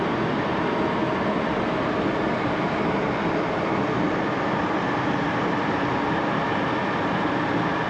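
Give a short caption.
1941 Axelson 14x30 engine lathe running steadily and smoothly under power, spindle turning a low-carbon steel bar during a turning cut, with a constant mechanical hum of gears and drive.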